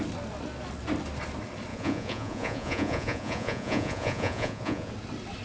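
Shay-type geared steam locomotive SL21 running, with a hiss of steam and a regular chuff about once a second. A quick run of sharp clicks, about five a second, comes in the middle.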